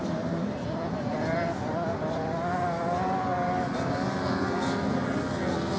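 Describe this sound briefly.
Several motocross bikes racing on a sand track, their engines overlapping and revving up and down.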